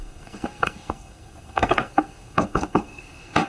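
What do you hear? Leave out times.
Cardboard lure box being handled and opened.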